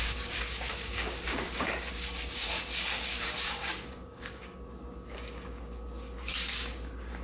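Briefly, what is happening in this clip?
A small bristle scrub brush scrubbing a baseboard and tile floor edge in quick back-and-forth strokes, in two long spells with a pause between.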